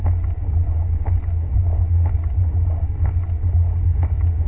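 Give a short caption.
Steady low rumble of a car driving on a wet road, heard from inside the cabin.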